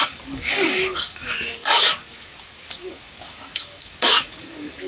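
A spoon beating thick, wet batter in an aluminium pot: three short wet scrapes about two seconds apart.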